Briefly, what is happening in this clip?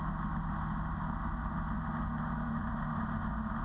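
Ducati 848's L-twin engine running steadily as the motorcycle cruises, mixed with road and wind noise.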